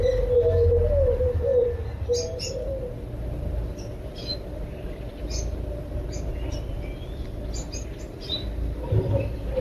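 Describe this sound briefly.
Birds calling.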